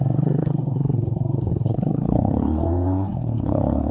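Venom Ghost Chopper 250 motorcycle engine pulling along the road: its pitch holds, then rises as the bike gathers speed. About three seconds in, the revs drop briefly, as at a gear change, then climb again.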